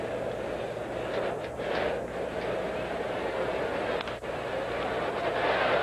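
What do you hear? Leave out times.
Ballpark crowd murmuring steadily.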